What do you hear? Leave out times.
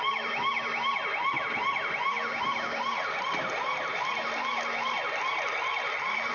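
A fast yelping siren.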